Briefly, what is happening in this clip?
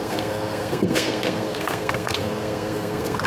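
Boots and hands knocking and clanking on a fire engine's metal steps and diamond-plate body as a man climbs up onto the back: a string of light, irregular knocks. Under them runs the steady hum of the engine's pump system.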